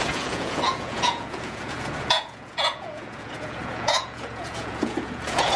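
Ring-necked pheasants in a holding pen moving about, with short sharp calls and wing flutters over a noisy background.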